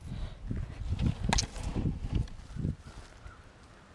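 Footsteps on grass and dead leaves: a run of dull thuds, about three a second, with one sharp click about one and a half seconds in.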